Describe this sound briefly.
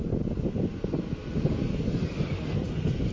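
Low, choppy rumble of wind buffeting the microphone together with a vehicle's road noise.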